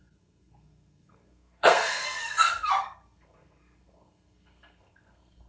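A person coughs harshly about one and a half seconds in, ending in a short falling voiced sound, after swallowing a drink that tastes like mouthwash.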